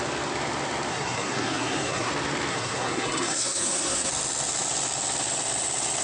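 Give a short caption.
Shop-built belt sander running, its electric motor and sanding belt humming steadily.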